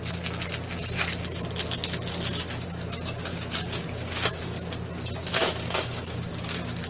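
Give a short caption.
Foil wrapper of a trading-card pack being torn and crinkled open by hand: faint, irregular crackling with a few sharper rips, over a steady low electrical hum.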